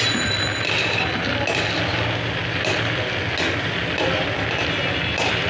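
A metal spoon stirring boiling rice in an aluminium pot, clinking against the pot about seven times, over the steady bubbling of the boiling water.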